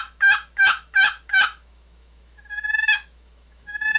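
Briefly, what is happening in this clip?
Custom African shedua wood box turkey call, its paddle lid scraped across the box edge to give loud strings of turkey-like yelping notes, some runs slow and spaced and some quick and choppy.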